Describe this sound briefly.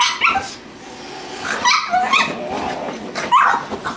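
Pug barking over and over in sharp barks at uneven intervals, some in quick pairs, with fainter low drawn-out sounds between them.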